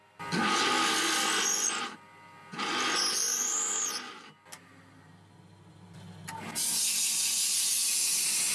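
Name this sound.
lathe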